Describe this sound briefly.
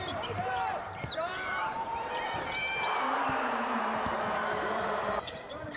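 Basketball game sounds on a hardwood court: a ball dribbled and sneakers squeaking in short chirps.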